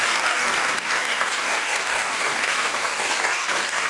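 Audience applauding steadily in a room at the close of a talk.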